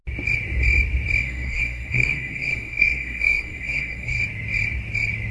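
Insect chirping: a steady high trill pulsing a little over twice a second, cutting in abruptly just after the start.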